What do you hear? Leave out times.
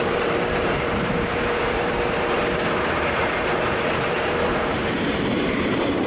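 Jet airliner engines running loud and steady as planes land and taxi on the runway.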